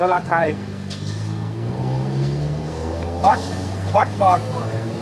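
A road vehicle's engine running close by for several seconds, a low steady hum that comes in about half a second in and rises a little partway through.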